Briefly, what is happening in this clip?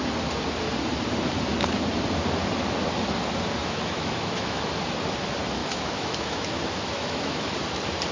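Steady outdoor background hiss with no clear source, and a few faint clicks.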